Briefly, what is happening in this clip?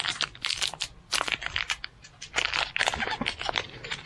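Foil wrapper of a Pokémon booster pack crinkling as it is squeezed and turned in the hands: a dense run of irregular crackles.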